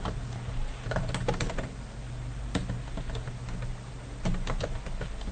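Typing on a computer keyboard: irregular keystrokes in short runs, with a pause of about a second and a half just past the middle, over a faint steady low hum.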